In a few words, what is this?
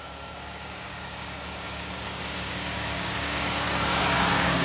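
truck engine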